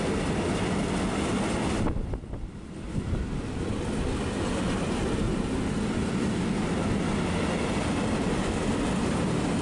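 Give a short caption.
Electric locomotive and a long freight train passing close by at speed: a steady loud rumble and clatter of wagon wheels on the rails.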